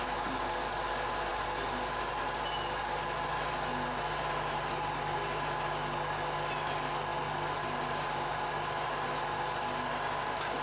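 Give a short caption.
Home-movie film projector running steadily, its motor and film transport making a continuous mechanical whir with a few steady tones.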